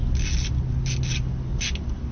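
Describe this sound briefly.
Hand tools working on an AN fuel-line fitting as it is tightened.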